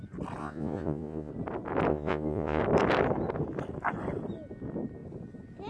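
Two Belgian Malinois puppies play-fighting, growling and scuffling, swelling to their loudest about halfway through and then easing off.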